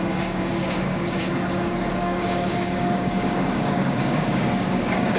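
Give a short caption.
Renfe series 442 metre-gauge electric train running on the C-9 line: a steady low hum with a whine that drifts slowly up and down in pitch, and frequent sharp clicks from the wheels on the track.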